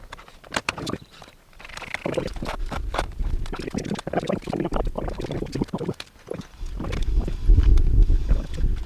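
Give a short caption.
Repeated clinks and knocks of metal bolts, nuts and frame parts being handled and fitted as the table is bolted back together, with long stretches of low rumble.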